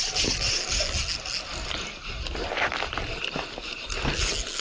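Spinning reel being cranked while reeling in a hooked fish, with scraping handling noise and a louder scrape a little under three seconds in.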